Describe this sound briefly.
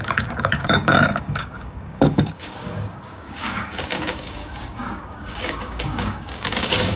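A teaspoon clinking against a small cut-glass tumbler as yeast is stirred into water.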